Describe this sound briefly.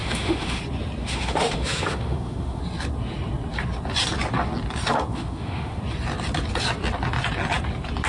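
A picture book's pages being turned and handled: faint, scattered paper rustles and soft clicks.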